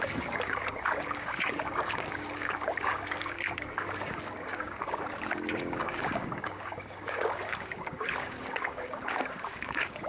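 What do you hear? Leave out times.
Kayak paddle strokes: irregular splashes and drips of water from the paddle blades on calm water.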